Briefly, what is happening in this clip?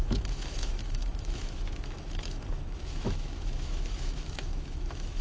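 Rain falling on a moving car, over steady low road and engine rumble.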